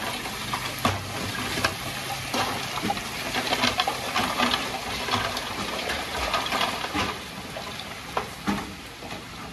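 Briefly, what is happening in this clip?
Dump truck engine running as the hydraulic bed tips up and its load of rocks slides out, with many sharp rock clatters.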